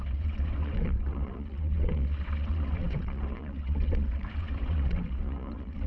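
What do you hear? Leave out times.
A quad sculling shell under way, heard from a GoPro mounted on the boat: water rushing along the hull over a heavy, steady low rumble, swelling in regular surges with the rowing strokes.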